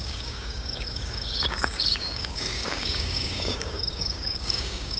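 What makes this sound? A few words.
insects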